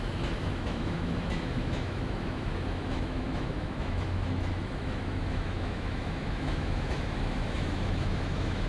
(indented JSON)
{
  "title": "太麻里火車站, 台東縣 - At the train station platform",
  "date": "2018-03-16 09:17:00",
  "description": "At the train station platform, Train arrives at the station",
  "latitude": "22.62",
  "longitude": "121.00",
  "altitude": "59",
  "timezone": "Asia/Taipei"
}